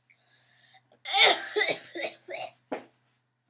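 A boy coughing after a mouthful of onion: one loud cough a little over a second in, then four shorter ones.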